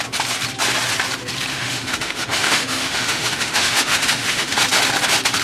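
Aluminium foil crinkling and rustling as it is folded and crimped by hand into a packet around a piece of meat: a continuous run of fine crackles.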